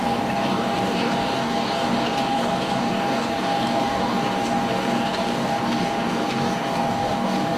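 Small electric motor of a Graham Farish N gauge Class 08 model shunter whining steadily while hauling a long, heavily loaded rake of hoppers, with occasional light ticks from the wheels on the track.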